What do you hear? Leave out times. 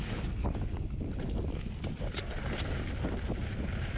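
Wind buffeting the microphone over the crunch of mountain-bike tyres rolling fast on loose gravel, with frequent sharp clicks and rattles as stones hit and the bike jolts.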